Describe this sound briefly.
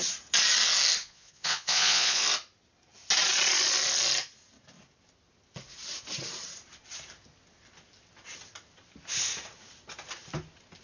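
Packing tape pulled off a handheld tape-gun dispenser in loud rasping runs as it is laid across a cardboard box, several times over, with hands rubbing the tape down and an occasional knock of the dispenser against the box.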